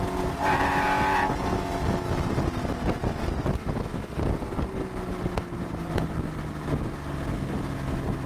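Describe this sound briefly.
Porsche 911 (997) Carrera flat-six through its Porsche Sport Exhaust, accelerating through several gears with the revs climbing and dropping back at each shift.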